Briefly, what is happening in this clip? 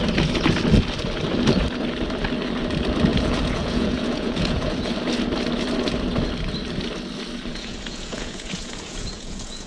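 Mountain bike tyres rolling through wet mud and puddles on a dirt track, with scattered clicks and rattles from the bike.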